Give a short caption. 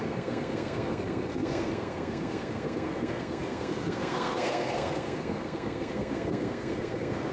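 Road and wind noise of a car driving at speed on a dual carriageway.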